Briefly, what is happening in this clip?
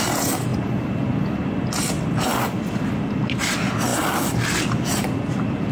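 A person slurping up stir-fried noodles and chewing.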